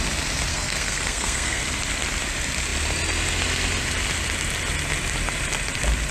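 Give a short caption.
Steady faint crackling patter with four short, soft low thumps spread through it.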